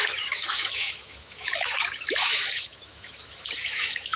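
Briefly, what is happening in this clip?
Water trickling and dripping off a wet fishing net as it is pulled up and worked through the hands, with small splashes at the surface.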